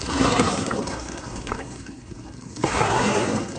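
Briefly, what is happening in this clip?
Small propeller spinning underwater in a clear plastic tub, churning and splashing the water surface, over a steady low hum. The sound starts suddenly, and the splashing swells in several loud surges.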